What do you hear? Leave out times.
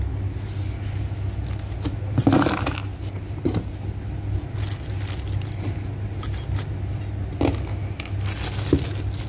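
Steel parts of an OS Giken twin-plate clutch (clutch plates and flywheel) being handled, clinking and knocking against each other at irregular moments.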